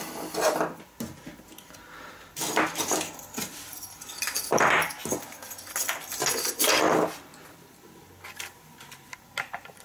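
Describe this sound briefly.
Handmade wooden lure's wooden lip wedged in a slotted wooden block and levered hard: irregular clicks, knocks and creaks of wood against wood.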